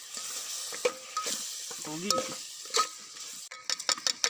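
Onion-tomato masala sizzling in an aluminium pot while a perforated steel ladle stirs it, scraping and clinking metal on metal. Near the end comes a quick run of sharp metal clicks and clinks as the ladle and pot lid work against the pot.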